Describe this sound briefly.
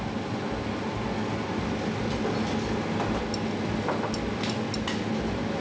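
Steady machine hum and rushing noise with a constant low drone.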